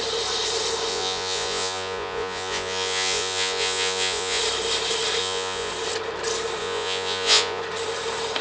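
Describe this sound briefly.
220-grit sandpaper held against a small wooden workpiece spinning on a lathe: a steady scratchy hiss of abrasive on wood over the lathe's steady hum. The hiss breaks off briefly a few times.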